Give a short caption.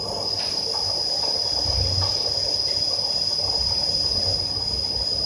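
Bridgeport EZ Path S CNC lathe starting up: two clicks.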